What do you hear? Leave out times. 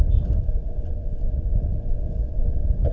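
Outdoor nest-camera microphone noise: an uneven low rumble with a steady electrical hum tone.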